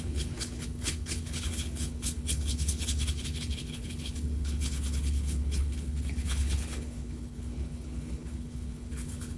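Brush bristles stroking over cardstock: a quick run of light, scratchy strokes that thin out over the last few seconds, over a low steady hum.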